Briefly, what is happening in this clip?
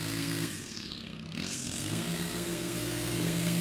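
Gas string trimmer running at high throttle while edging along a concrete sidewalk.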